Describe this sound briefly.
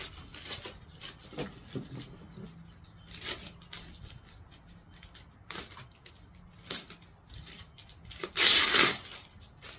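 Clear plastic packaging bag crinkling and rustling in irregular bursts as it is worked open and pulled off a throw pillow.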